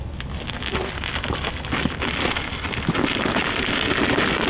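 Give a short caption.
A loaded wheelbarrow rolling and rattling over gravel, with footsteps crunching.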